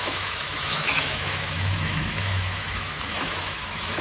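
Pumpkin palya sizzling in an open pressure cooker as a metal spoon stirs it: a steady hiss with a few faint scrapes of the spoon against the pot.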